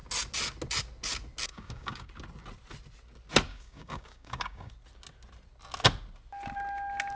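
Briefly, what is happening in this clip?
Dashboard trim being refitted.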